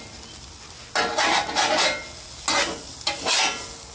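A metal spatula scrapes across a steel flat-top griddle several times, pushing scrambled eggs into shape and sliding under them. The scrapes start about a second in, and the loudest comes near the end. A faint sizzle of the eggs runs between the scrapes.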